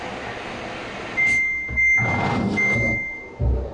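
Samsung washing machine's control panel beeping as its buttons are pressed: three high beeps in quick succession, starting about one and a half seconds in, with a dull thump near the end.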